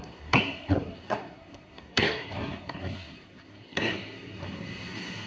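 Hard plastic knocks and clicks as the head of a Truper ASP-06 wet/dry shop vacuum is seated onto its canister and pressed down to snap the side latches shut: a few quick clicks in the first second and a half, then a sharper knock about two seconds in and another about four seconds in.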